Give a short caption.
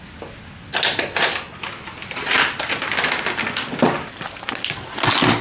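Cookware clattering: pans and dishes knock together in scattered clanks as a frying pan is pulled out of a crowded dish rack.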